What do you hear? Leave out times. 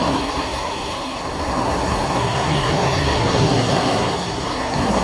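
Surf washing onto a sandy beach.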